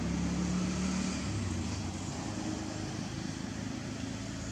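Low hum of a motor vehicle engine running, its pitch dropping about one and a half seconds in.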